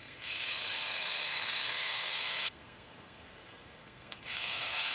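3Doodler 3D pen's filament-feed motor whirring as it pushes yellow plastic through the hot nozzle to weld a joint. It runs twice, about two seconds each time, with a short click just before the second run.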